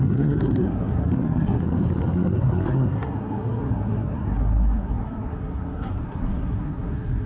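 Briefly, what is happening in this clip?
City street traffic rumble.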